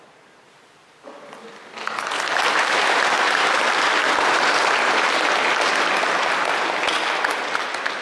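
Audience applauding, starting about one and a half seconds in, building quickly to a steady loud clapping and then slowly fading near the end.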